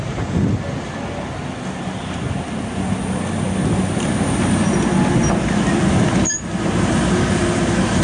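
Vintage Great Western passenger coaches rolling past at close range, their wheels running on the rails, the noise growing louder from about three and a half seconds in.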